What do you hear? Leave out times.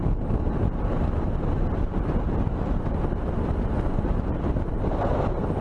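Wind rushing over a helmet-mounted camera's bare microphone at highway speed, mixed with the Suzuki DR650's single-cylinder engine running steadily.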